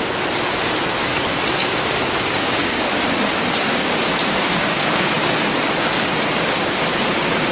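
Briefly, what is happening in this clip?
Heavy rain falling into shallow floodwater on a street: a steady hiss of drops splashing on the water surface.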